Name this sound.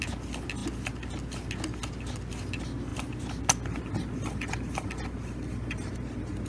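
cassette shell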